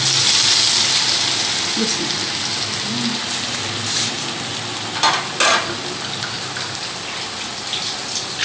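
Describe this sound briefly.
Batter-coated potato fingers deep-frying in hot oil in a steel karahi: a steady sizzle that slowly dies down.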